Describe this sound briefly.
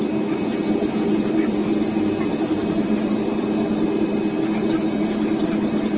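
A steady low hum.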